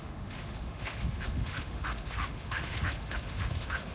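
A liver bull terrier moving about close to the microphone: a run of short soft sounds about four or five a second over a steady low rumble.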